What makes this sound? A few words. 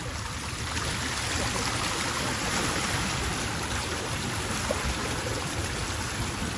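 ocean waves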